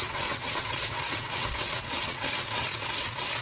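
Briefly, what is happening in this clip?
Runes being shaken and stirred in a cloth drawstring bag.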